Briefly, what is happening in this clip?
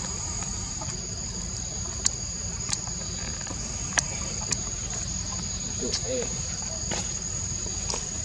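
Steady, high-pitched drone of forest insects, crickets or cicadas, holding two even tones throughout. A few sharp clicks stand out over it.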